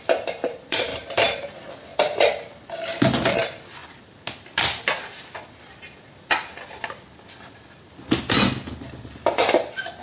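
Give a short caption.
Irregular metallic clinks, knocks and rattles as a light fitting is taken apart by hand: pliers working on its fixings and wires, and the thin aluminium reflector and housing knocking against the bench.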